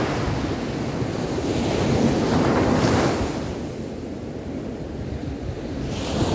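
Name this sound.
surf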